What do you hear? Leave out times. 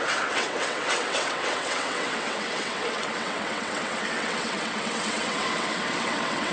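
Freight trains passing close below.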